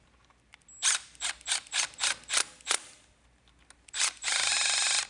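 Red cordless power tool screwing fittings into a brass pressure-washer pump head. It runs in about eight short trigger pulses, then one steadier run of about a second, then two more short pulses.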